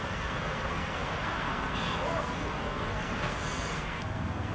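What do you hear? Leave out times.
Outdoor background noise.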